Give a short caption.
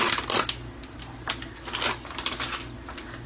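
Plastic food bag crinkling as it is shaken and emptied into a cooking pot.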